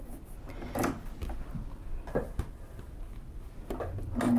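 A few light handling clicks, then about four seconds in a combination serger/coverstitch machine starts stitching knit fabric with a steady hum.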